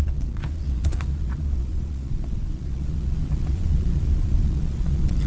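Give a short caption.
Typing on a computer keyboard: scattered, irregular key clicks over a steady low hum.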